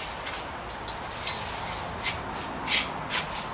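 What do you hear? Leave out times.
Garden fork loosening soil to lift potatoes: the tines scrape and crunch into the dirt in about ten irregular strokes.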